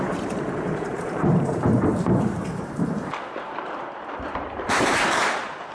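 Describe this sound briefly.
Battle noise of heavy gunfire and explosions: a continuous rumbling din broken by several loud reports.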